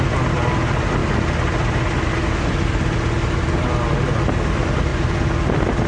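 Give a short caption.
Light single-engine airplane's engine and propeller running steadily, heard inside the cockpit: an even low drone with a steady hum.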